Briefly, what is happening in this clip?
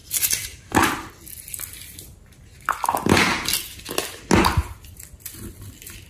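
Plastic slime add-in containers being handled close up: glitter shaken and squeezed out of a plastic bottle in short rustling bursts, with a few sharp clicks from lids and containers.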